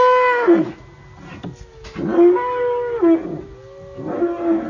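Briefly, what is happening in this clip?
Animals wailing: four loud drawn-out calls, each rising, holding and falling away, over a quieter steady lower wail that never stops.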